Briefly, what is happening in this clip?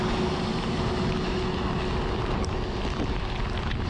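Strong wind buffeting the microphone over heavy rain.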